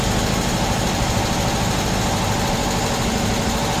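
Electric hydraulic pump motor of a cherry picker running steadily under power with an even low hum.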